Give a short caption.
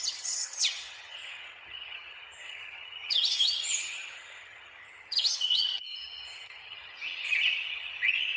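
Birds singing: runs of quick, high chirps, many of them falling in pitch.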